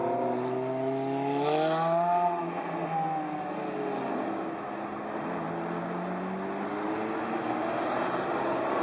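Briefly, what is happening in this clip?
Ferrari sports cars, among them 360 Modenas with their V8s, accelerating hard one after another, each engine revving up with rising pitch and dropping back at every gear change.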